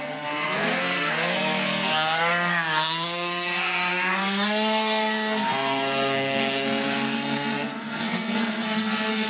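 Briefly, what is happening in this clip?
Engines of several racing scooters revving as the pack laps the circuit. Their pitches rise and fall over and over and overlap one another, the whine climbing as each rider accelerates.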